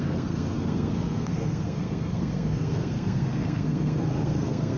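Steady outdoor background noise, a low hum under an even hiss, with one faint click about one and a half seconds in.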